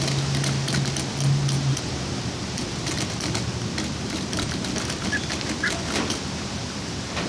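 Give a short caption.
Hens pecking at the nipple drinkers of a hanging bucket waterer: irregular sharp clicks and taps as their beaks strike the valves.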